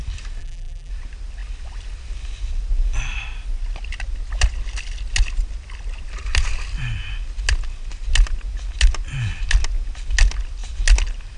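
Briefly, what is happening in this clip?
Wind rumbling on the microphone out on a kayak.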